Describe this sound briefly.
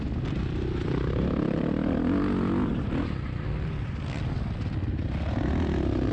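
Dirt bike engine heard from on the bike itself, revving hard with its pitch climbing and dropping back again and again as the rider works the throttle around a motocross track.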